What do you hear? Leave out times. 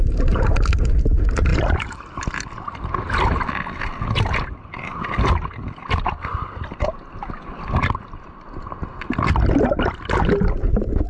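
Sea water gurgling, sloshing and bubbling around a camera held at and under the surface, with many sudden splashes and knocks throughout.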